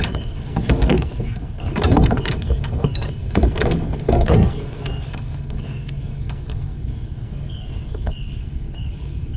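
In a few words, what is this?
kayak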